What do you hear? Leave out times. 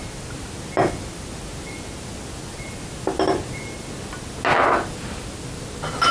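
Metal spoon clinking against a small glass bowl as dried herbs, ground spice and olive oil are spooned together and stirred.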